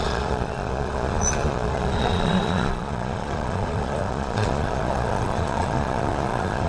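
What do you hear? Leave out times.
Steady low engine rumble from locomotives being turned on a railway turntable, with a few brief faint metallic squeaks.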